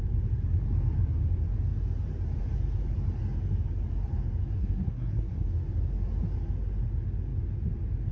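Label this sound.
car interior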